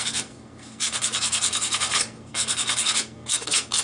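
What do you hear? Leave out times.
Sandpaper rubbed rapidly back and forth by hand over a 3D-printed plastic ear cap coated in epoxy, smoothing the cured coat. The quick strokes come in three runs with short pauses between.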